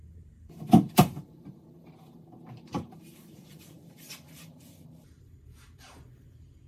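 Wooden wardrobe doors being shut: two sharp knocks close together about a second in, a lighter knock a couple of seconds later, then a few faint clicks.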